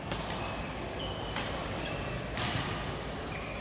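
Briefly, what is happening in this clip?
Badminton play in a large, echoing indoor hall.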